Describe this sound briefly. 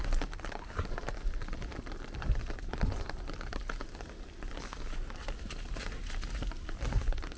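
Footsteps of a walker and a husky on a wet stone path covered in fallen leaves: a steady crackle and crunch of leaves underfoot, with a few louder thuds of footfalls.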